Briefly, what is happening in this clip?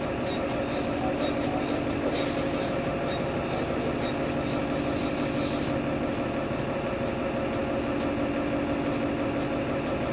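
Engine of a Solaris Urbino 15 city bus, heard from on board, running at a steady, unchanging pitch.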